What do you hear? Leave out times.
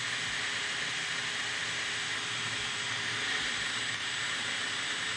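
DeWalt cordless drill boring down through a wooden board into a workbench's black tabletop.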